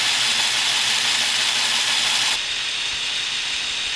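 Plastic LEGO Technic gears being turned by hand, giving a steady whir as the crane's telescopic boom is driven out. The whir cuts off suddenly about two and a half seconds in, and a quieter steady hiss remains.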